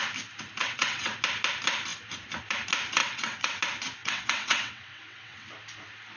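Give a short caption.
Kitchen knife slicing an onion on a plastic cutting board.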